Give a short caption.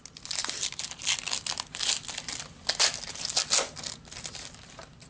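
Foil wrapper of a Panini Prizm trading card pack being torn open and crinkled.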